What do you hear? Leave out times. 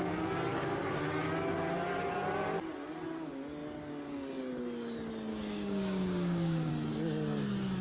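Several superbike racing motorcycles passing close together, their engines revving hard, the overlapping engine notes rising in pitch as they accelerate and dropping as they shift and brake.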